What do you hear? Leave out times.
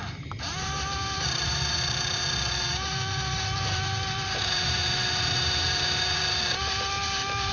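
Small electric motor of a DIY toy tractor running with a steady whine whose pitch shifts a little as the load changes.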